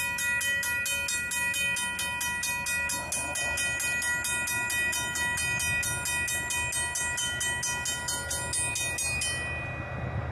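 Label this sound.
train horn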